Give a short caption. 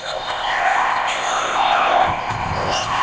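Live basketball game sound in a gym: the ball bouncing on the court amid players' and spectators' voices.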